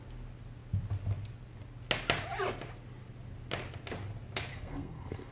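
Handling noise from an iPad 4 being laid on a wooden desk and pressed along its edges: a low thump about a second in, then a short run of light taps and clicks with a brief scrape.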